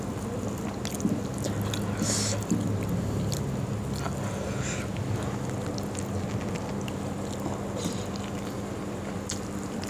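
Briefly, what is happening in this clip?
A person eating by hand: chewing, and fingers picking at rice and fried food on a plate, with scattered small clicks and taps, over a steady low hum.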